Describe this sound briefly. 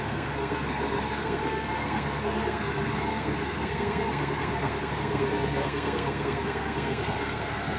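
Small stationary engine of a sand-piling boring rig, running steadily at an even pace.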